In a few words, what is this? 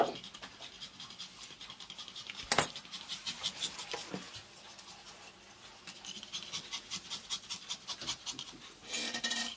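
electric device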